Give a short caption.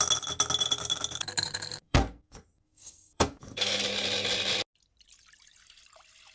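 A string of food-preparation sounds: a sweets packet and wrappers handled, liquid poured and splashing in a bowl, and scattered sharp clicks and taps.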